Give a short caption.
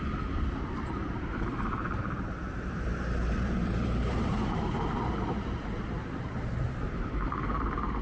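Street traffic passing.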